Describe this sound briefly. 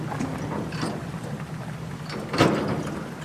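Metallic clicks, clacks and knocks of a hand working the coupler between two scale freight cars.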